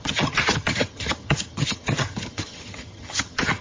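A tarot deck shuffled by hand: a rapid run of cards slapping and flicking against each other, with a short pause about three seconds in before the shuffling picks up again.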